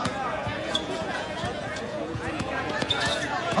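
A basketball bouncing on an outdoor hard court as a player dribbles, a series of sharp knocks at an uneven pace, with spectators' voices around it.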